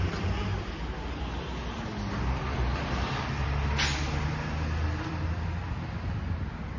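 Coach bus engine running with a low drone as it drives by in street traffic. A little after the middle comes one short, sharp air-brake hiss.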